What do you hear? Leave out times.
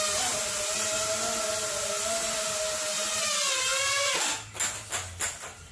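Small bicopter drone's brushless motors and propellers whining steadily as it hovers and climbs, the pitch wavering slightly.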